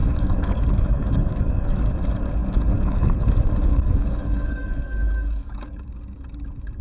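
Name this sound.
road noise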